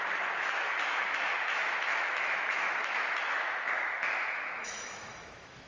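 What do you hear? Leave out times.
Spectators clapping in applause for a point.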